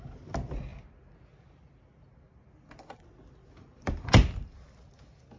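Panelled interior door worked by its metal knob: the knob turns and the latch clicks, with knocks as the door moves, then one loud thunk about four seconds in.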